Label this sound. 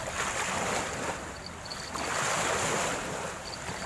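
wind and water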